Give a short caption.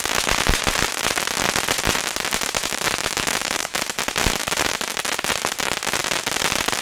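Lone Star Crackling Vulkan firework fountain burning.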